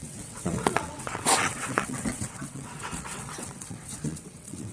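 A golden retriever mix puppy romping and running, its paws thumping and scrabbling in quick, irregular knocks on a mattress and then on the floor.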